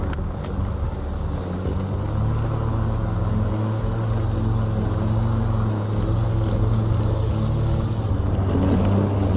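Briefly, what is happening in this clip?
Cordless electric lawn mower's motor and blade, running on a 42-volt Xiaomi M365 scooter battery, with a steady hum.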